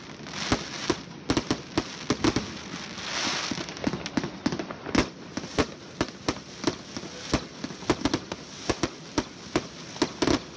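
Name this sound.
fireworks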